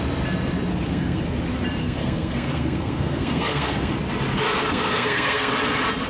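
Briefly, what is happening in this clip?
Union Pacific double-stack freight train rolling past at close range, a steady noisy rumble of wheels and cars on the rails.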